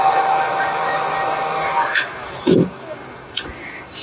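A quiet room with faint steady tones that fade out about halfway through, then a few small sharp clicks and one soft knock.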